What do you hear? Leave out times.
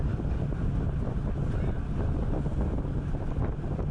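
Wind buffeting the microphone at an open window of a moving vehicle, over the steady low drone of its engine and tyres on the road.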